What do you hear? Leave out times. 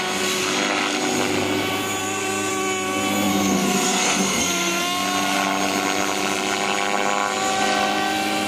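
Align T-Rex 500X electric RC helicopter in flight, its rotor blades whirring and its motor whining, the pitch rising and falling continually as it manoeuvres.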